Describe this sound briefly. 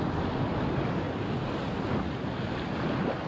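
Salt River whitewater at 1600 cfs rushing and churning around a packraft in the rapids.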